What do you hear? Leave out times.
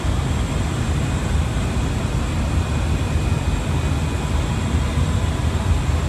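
Cabin noise of a small high-wing aircraft in flight: the engine and propeller make a steady low drone under the rush of air, with a thin high whine on top.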